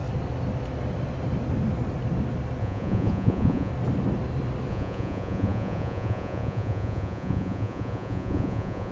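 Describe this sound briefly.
Steady low drone of an engine running out of sight, with irregular low gusts of wind on the microphone.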